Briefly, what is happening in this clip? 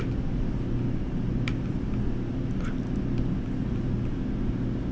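Steady low hum, with several short sharp computer-mouse clicks spread through it as menus and dialog buttons are clicked.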